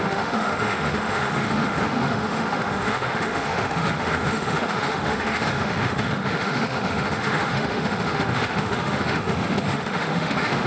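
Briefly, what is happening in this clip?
10¼-inch gauge steam train running steadily along the track, a continuous mix of wheel-on-rail noise and locomotive running sound.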